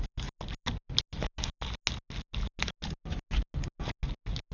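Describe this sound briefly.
Slime squeezed and stretched in the hands.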